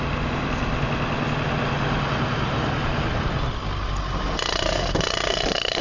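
Pickup truck engine running steadily as the truck moves off pulling a trailer. About four seconds in, a loud rushing hiss lasts about a second and a half.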